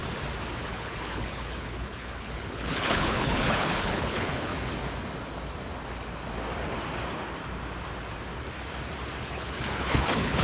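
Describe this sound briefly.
Small waves washing onto a sandy beach.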